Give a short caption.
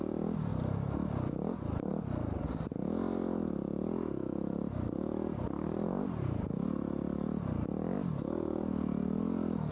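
Yamaha WR250R dual-sport's 250 cc single-cylinder four-stroke engine under way, its revs rising and falling continually, with scattered knocks and rattles from the bike.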